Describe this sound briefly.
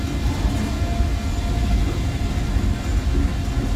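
Tatra T6A2 tram running along the line, heard from on board: a steady low rumble of wheels on rails with several faint steady tones above it.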